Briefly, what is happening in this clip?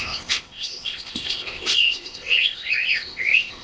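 Red-billed leiothrix (Pekin robin) and other cage birds chirping and calling: a steady stream of short high chirps.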